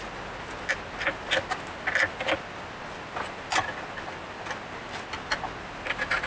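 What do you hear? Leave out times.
Scattered small clicks and light metallic taps of parts and tools handled at a workbench while a gasket is fitted onto a metal adapter plate, over a faint steady hiss.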